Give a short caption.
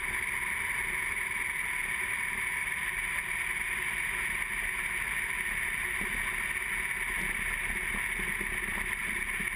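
Two-barrel-carburetted V8 sprint car engine running at racing speed, heard as a steady, loud drone from inside the car.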